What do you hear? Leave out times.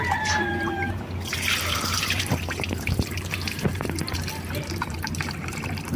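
Rinse water poured off a pot of split peas and splashing onto the ground, with drips and the wet peas rubbed and shifted by hand against the metal pot.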